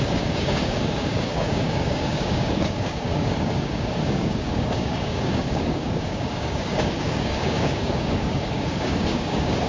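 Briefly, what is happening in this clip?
Passenger train coaches running along the track at speed, heard from outside an open window: a steady rumble of wheels on rails with clickety-clack as the wheels cross the rail joints.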